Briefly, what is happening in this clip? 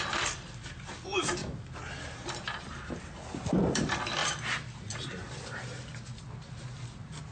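Heavy steel hydraulic bottle jack being handled and set onto a floor jack.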